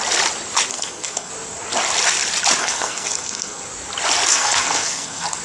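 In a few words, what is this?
swimming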